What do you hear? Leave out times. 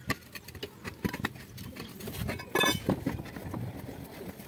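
Steel tyre levers clinking and scraping against a tractor's steel wheel rim as the tyre bead is pried off. The metal knocks come at irregular intervals, with a few much louder strikes.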